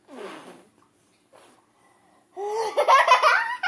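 A young child laughing: a short high-pitched burst about a third of a second in, then loud, rapid giggling from about two and a half seconds in.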